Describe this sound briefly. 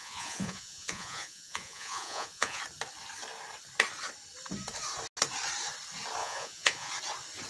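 A spatula stirring semolina halwa in a pan, knocking and scraping against the pan in irregular clicks, over a faint sizzle as the syrup-soaked mixture cooks down and thickens.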